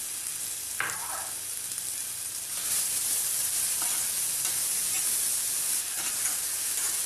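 Chopped onion sizzling in hot oil in a metal saucepan while a spatula stirs it, with scattered clicks and scrapes of the spatula against the pan and one ringing knock about half a second in. The sizzle gets louder about two and a half seconds in.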